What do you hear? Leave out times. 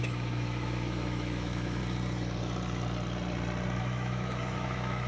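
Rough-terrain forklift's engine running steadily as the machine drags a shed across a dirt lot on a chain.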